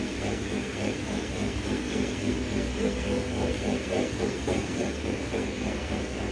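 Steady low background hum and rumble with no distinct event.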